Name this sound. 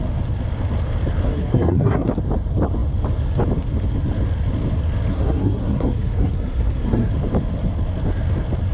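wind noise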